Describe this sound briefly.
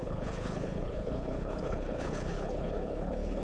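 KTM Duke 125 single-cylinder engine pulling the bike over a rough gravel track.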